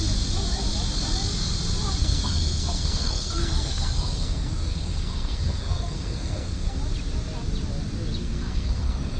Zhongshan Park, Yilan City - In the Park
In the Park, Cicadas, Traffic Sound, Hot weather
Sony PCM D50+ Soundman OKM II